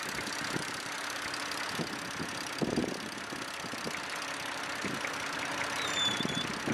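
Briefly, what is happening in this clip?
Vintage tractor engines running as they pull ploughs through stubble, with irregular low thumps throughout.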